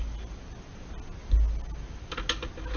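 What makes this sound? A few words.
markers in tin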